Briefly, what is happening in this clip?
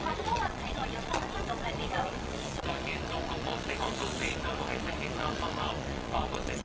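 Ambience of a small noodle shop open onto the street: several voices talking in the background over a steady low traffic hum, with a few sharp clicks and knocks.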